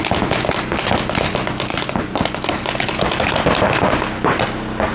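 Paintball markers firing many shots in fast succession, a rapid crackle that thins out near the end.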